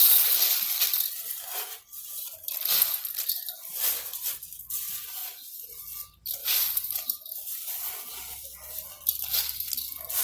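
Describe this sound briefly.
Irregular crackly rustling and crunching: hands handling sugar-coated fried dough pieces in a steel bowl.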